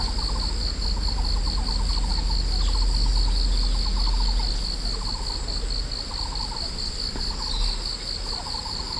油茶園, 五城村 Yuchih Township - Birds called
Birds called, Insects sounds
Yuchi Township, 華龍巷43號, May 2016